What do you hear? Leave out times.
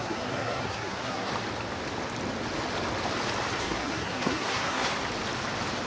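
Steady wash of water noise, like waves and surf, holding level throughout with no distinct engine tone.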